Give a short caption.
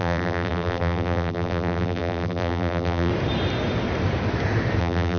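Steady low rumble with a hiss over it: the ambient noise of an open-air elevated metro platform, with no train passing.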